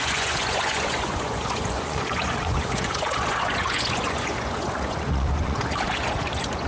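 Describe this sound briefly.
A stream flowing steadily.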